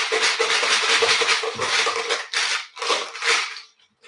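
Numbered drawing chips shaken hard in a container: a loud, fast rattle that breaks into a few separate shakes near the end and then stops.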